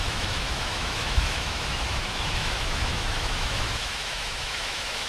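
Steady rain falling in a thunderstorm, an even hiss throughout, with low gusty rumbles underneath that fade out about three and a half seconds in.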